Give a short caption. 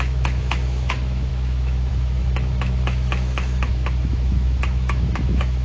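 Farrier's hammer tapping nails on a horse's shod hoof resting on a hoof stand.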